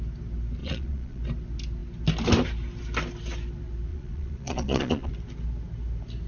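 Plastic action figures being handled and moved on a tabletop: a few scattered knocks and rubbing sounds, the loudest about two seconds in, over a steady low hum.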